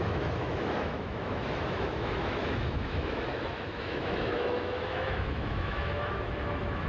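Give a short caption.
Jet engine noise from a Boeing 777 airliner on final approach.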